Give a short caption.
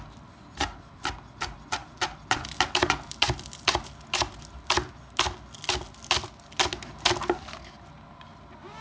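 Chef's knife cutting ginger and mushrooms on a wooden cutting board.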